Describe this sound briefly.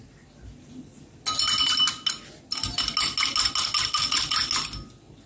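Wire balloon whisk beating egg whites in a ceramic bowl.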